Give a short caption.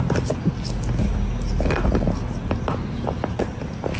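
Dachshund gnawing and chewing on a hard object: irregular small clicks and scratchy crackles of teeth.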